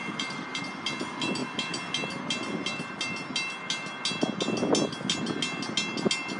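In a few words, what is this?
crossing bell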